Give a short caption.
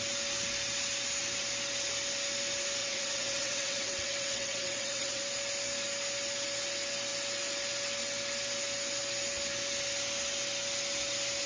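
Sandblast cabinet running with a steady hum and a constant hiss of air. The blast gun's hiss grows louder in stretches.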